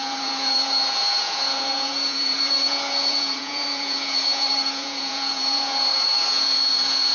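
1960s Dateline DLMD hairdryer running steadily, aimed at hair: a rush of air with a steady motor hum and a thin high whine.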